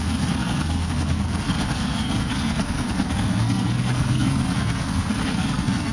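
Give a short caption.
Steady low rumble of idling vehicle engines in city traffic.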